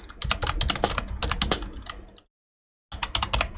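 Fast typing on a computer keyboard: a dense run of key clicks that stops dead for about half a second past the middle, then starts again.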